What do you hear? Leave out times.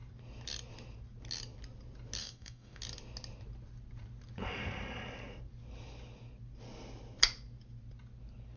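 Small screwdriver turning the pivot screw of a titanium frame-lock flipper knife.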